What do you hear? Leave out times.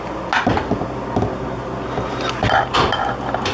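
Metal spoon stirring thick canned chili with beans in a stainless steel pot: irregular wet scraping strokes against the pan.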